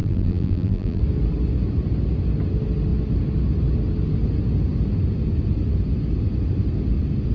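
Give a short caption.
Cabin noise inside an Airbus A320neo airliner on its landing approach: a loud, steady low rumble of airflow and engines.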